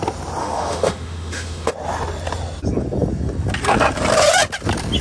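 Skateboard wheels rolling through a concrete pool bowl, with two sharp clacks about one and two seconds in. Near the end comes a loud, grinding scrape of the skateboard's metal trucks along the pool coping.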